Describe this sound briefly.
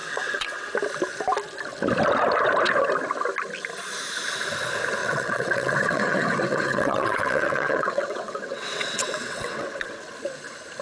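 Scuba diver breathing through a regulator, heard underwater.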